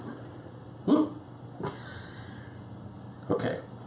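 A short, rising vocal "whoop" about a second in, made for fun while buttercream is spread with a spatula. It is followed by a faint click and a brief voice sound near the end, over quiet room tone.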